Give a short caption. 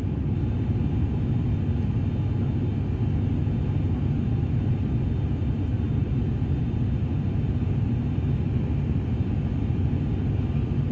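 Steady cabin drone of an ATR-42's twin turboprop engines and propellers during the climb after takeoff, a loud low rumble with a few faint steady tones above it.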